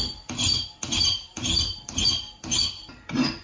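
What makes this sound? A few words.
hand file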